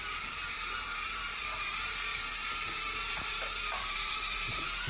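Potensic A20W mini quadcopter drone's propellers whining steadily as it flies. The pitch rises a little about four seconds in as the drone climbs, with a light click just before.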